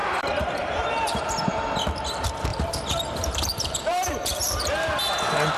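Live basketball game sounds: the ball bouncing on the hardwood court, sneakers squeaking, and a few brief shouts from the players.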